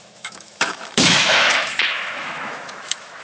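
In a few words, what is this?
rifle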